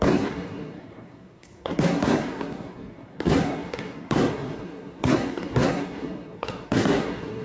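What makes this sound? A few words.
fireworks cake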